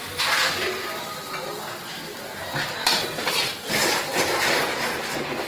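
Metal spatula clanking against a wok and plates as stir-fry is dished out: a few sharp clanks, the loudest about three seconds in.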